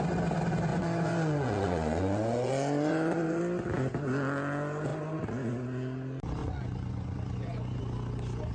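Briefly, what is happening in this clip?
Rally car engines revving hard and accelerating along a stage, across several short clips, with the pitch climbing and falling through gear changes.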